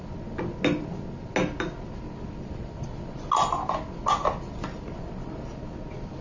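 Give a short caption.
Glass jars and a glass beaker handled on a table.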